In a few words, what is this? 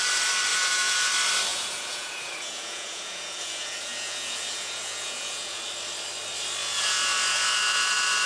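circular saw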